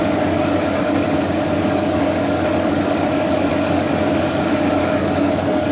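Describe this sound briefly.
Steady hum of a car idling, heard from inside its cabin, with a few constant tones running through it.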